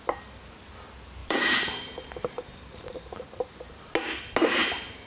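Hammer blows on a block of timber, driving a bearing race into a boat trailer wheel hub: a few light taps, then three hard whacks, about one and a half seconds in and twice close together near the end, each followed by brief ringing.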